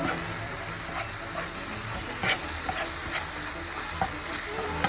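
Ground pork and onions sizzling in a Tefal frying pan, sitting in a pool of their own released meat juices. A metal spatula stirs the meat and scrapes the pan, giving short clicks about once a second.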